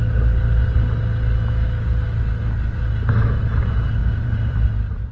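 Side-by-side UTV engine running steadily at low speed, heard from on board. About four and a half seconds in it drops away and a different vehicle engine comes in.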